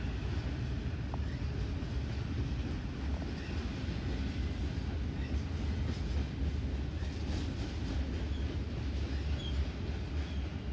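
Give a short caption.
Freight train rolling past with its diesel locomotives, a loud, deep, steady rumble.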